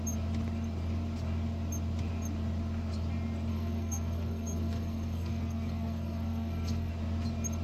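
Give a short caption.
John Deere tractor engine running steadily while the boom sprayer works.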